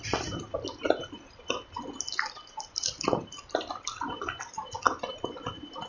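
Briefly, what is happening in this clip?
Close-up eating sounds: chewing and fingers kneading rice on a banana leaf, many small irregular wet clicks and smacks.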